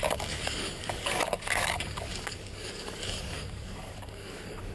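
Leaves and branches rustling and snapping against the body-worn camera as it pushes through undergrowth, in a cluster of crackles in the first half, over a steady low rumble of wind and movement on the microphone.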